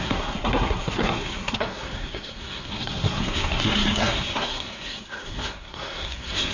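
Mountain bike riding through a wet, muddy trail: steady tyre and trail noise with frequent short knocks and rattles of the bike, easing off briefly a little past the middle.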